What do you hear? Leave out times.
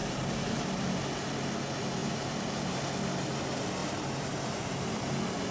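Hot-air balloon's propane burner roaring steadily, over a steady low engine drone.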